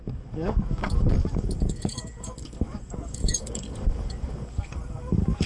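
Scattered knocks and light clinks from a spinning rod and reel being handled, with a quick run of fine ticks about halfway through.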